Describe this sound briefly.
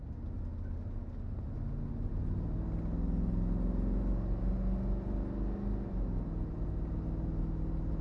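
1952 Ford F1 truck driving on the road towing a loaded trailer.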